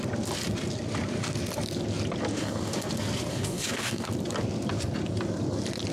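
A small boat engine running steadily, with frequent irregular clicks and light knocks over the hum.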